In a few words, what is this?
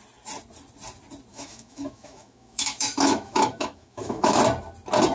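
pliers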